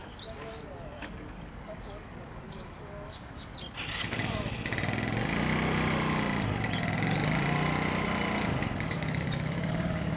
Ln., Jinhe Rd., Zhonghe Dist., New Taipei City - Bird calls
Bird calls
Sony Hi-MD MZ-RH1+Sony ECM-MS907
New Taipei City, Taiwan, 14 February 2012, ~16:00